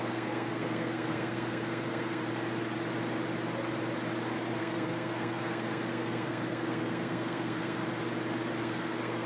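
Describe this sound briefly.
Steady mechanical hum, two constant low tones, over an even hiss.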